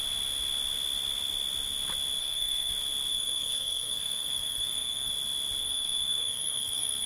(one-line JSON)
{"title": "Hato Corozal, Casanare, Colombia - Grillos", "date": "2013-06-02 09:06:00", "description": "GRillos en una REserva NAtural", "latitude": "6.03", "longitude": "-71.94", "altitude": "576", "timezone": "America/Bogota"}